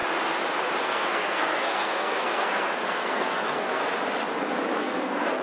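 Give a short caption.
A formation of Aermacchi MB-339 PAN jet trainers, each with a single turbojet, flying past with a loud, steady jet noise.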